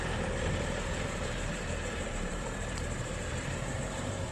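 Mitsubishi Triton ute's engine running steadily at low revs as the ute crawls slowly up a rutted dirt track.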